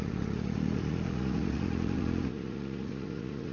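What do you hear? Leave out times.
1989 Honda CRX Si's 1.6-litre four-cylinder engine running as the car pulls in.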